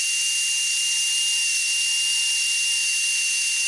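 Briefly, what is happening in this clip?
Benchtop bandsaw running and cutting through a thin wooden template board: a steady high-pitched whine over a hiss.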